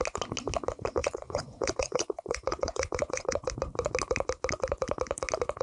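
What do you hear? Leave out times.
ASMR mouth sounds made into the microphone through cupped hands.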